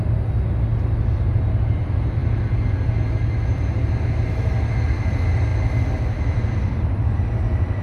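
Steady low rumble and hum beneath an elevated viaduct, with faint high whining tones over it that fade out about seven seconds in.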